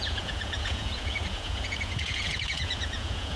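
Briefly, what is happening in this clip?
Wild birds calling and singing.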